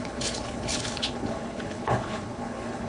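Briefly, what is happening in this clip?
A knife cutting the leafy crown off a whole pineapple on a plastic cutting board: scratchy, crackling rasps of the blade through the tough rind and leaves.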